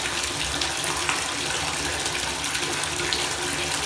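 Water running from a bathtub spout into a tub: a steady, unbroken rush.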